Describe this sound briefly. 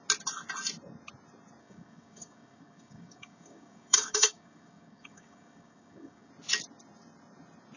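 Handling noise from a small aluminium camping pot and its folding wire handles.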